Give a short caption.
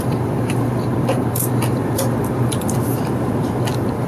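Steady interior running noise of a Taiwan High Speed Rail 700T train in motion, a low hum with a rumbling haze, with small sharp clicks scattered through it from chopsticks and eating.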